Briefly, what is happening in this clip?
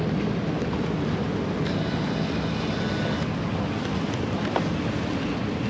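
A boat's engine running steadily under way: an even low drone with the wash of water and wind noise over it.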